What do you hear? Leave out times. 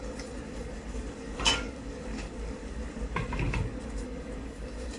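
Keema (minced meat in tomato sauce) sizzling and simmering in a non-stick frying pan as it is stirred with a wooden spatula. A few sharp knocks of utensils on the pan.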